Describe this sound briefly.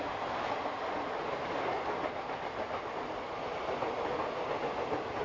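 Passenger express train's coaches passing at speed, a steady rush of wheels on rail running over the rail joints.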